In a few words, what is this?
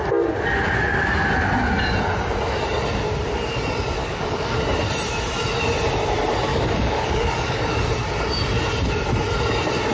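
passenger train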